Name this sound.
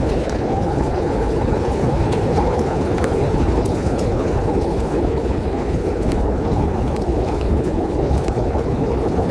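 wind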